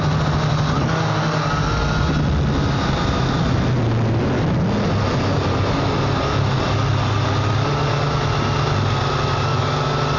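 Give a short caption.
Syma X8 quadcopter's motors and propellers running steadily, heard from a camera on the drone itself, with a whine whose pitch drifts slightly up and down as it manoeuvres, over a constant rush of air.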